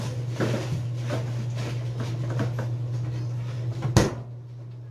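Kitchen handling noises: a run of light knocks and rustles, then one sharp knock about four seconds in, over a steady low hum.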